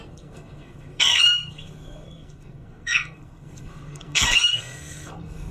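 A female Alexandrine parakeet, egg-bound and held in the hand while her vent is gently pressed to free the egg, gives harsh screeching calls, four in a few seconds, the longest about halfway through.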